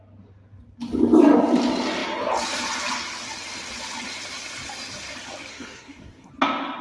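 Kohler Highcliff Ultra toilet flushing: a sudden loud rush of water about half a second in that gradually eases off, then a short second surge of water near the end.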